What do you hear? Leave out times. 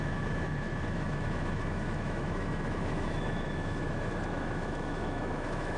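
Helicopter cabin noise in flight: a steady engine and rotor drone with a constant high whine over it.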